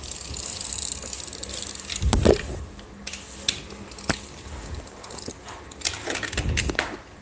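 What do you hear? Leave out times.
A die-cast toy car being handled and pushed across a hard countertop: faint rubbing and rustling.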